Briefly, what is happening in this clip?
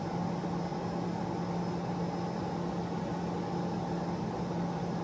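Rolls-Royce (Allison) turboprop engine and propeller of a Cessna P210 Silver Eagle heard from inside the cockpit: a steady, unchanging drone with a strong low hum and a faint high whine over it.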